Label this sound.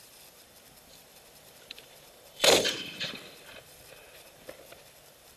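shotgun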